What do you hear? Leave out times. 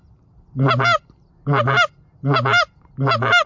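Sean Mann Eastern Shoreman goose flute call blown to imitate geese.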